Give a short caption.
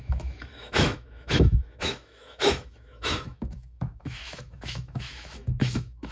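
Irregular taps, clicks and rubbing of a tablet folio case being handled as an iPad is pressed into it.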